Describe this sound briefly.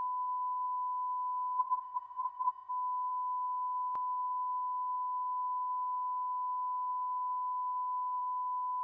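Steady single-pitch line-up test tone, the audio reference tone recorded with colour bars at the head of a Betacam broadcast tape, used to set playback levels.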